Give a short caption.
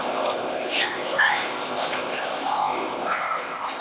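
Indistinct talk of many people echoing in a large sports hall.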